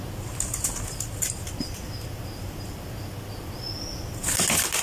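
A common swift fledgling scrabbling with its claws on the cardboard and cloth edge of its box and flapping its wings. A few faint scratches come first, then a burst of scratchy clicks and rustling near the end as it lets go of the box.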